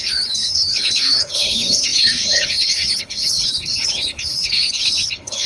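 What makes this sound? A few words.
nestling birds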